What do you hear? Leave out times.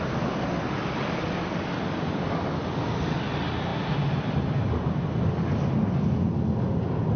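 Siemens Combino low-floor tram running along street rails into a stop and passing close by: a steady low rumble of the tram over the track amid street traffic.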